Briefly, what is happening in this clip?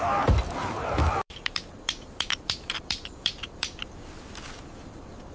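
Heavy irregular thuds of stone being pounded, with low voices behind them.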